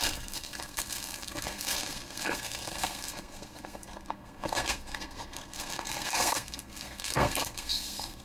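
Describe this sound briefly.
Plastic shrink wrap crinkling and tearing as it is pulled off sealed trading-card boxes, among sharp clicks and knocks from the cardboard boxes being handled.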